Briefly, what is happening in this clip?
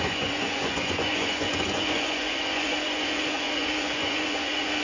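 Electric hand mixer running at a steady speed, its beaters whirring through thick cake batter in a glass bowl, with a constant motor hum.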